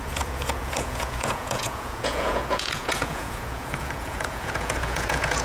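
Scattered light clicks and taps from hands handling an HP 255 G5 laptop's plastic bottom case during disassembly, over a low steady hum.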